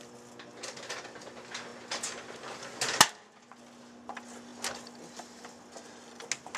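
Microwave oven running with a computer motherboard inside: a steady hum with irregular crackling and snapping, the loudest snap about three seconds in, as the board arcs and burns.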